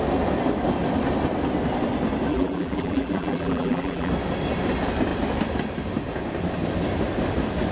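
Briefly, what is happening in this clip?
Mixed freight train's cars (autoracks, tank car, boxcars) rolling past at close range: a steady rumble of steel wheels on rail with clickety-clack over the rail joints.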